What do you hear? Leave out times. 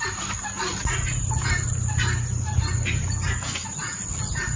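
Rural yard ambience: chickens clucking and insects droning at a steady high pitch.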